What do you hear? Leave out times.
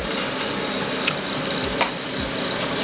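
Puff puff dough balls sizzling in deep oil in a saucepan, with irregular clinks of a metal slotted spoon against the pan as they are turned.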